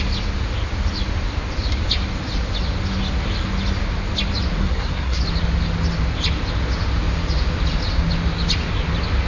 慶興廟, Wujie Township - In the temple plaza
In the temple plaza, Hot weather, Traffic Sound, Birdsong, Small village